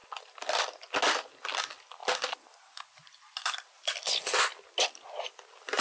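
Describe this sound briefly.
Chewing a strawberry tanghulu.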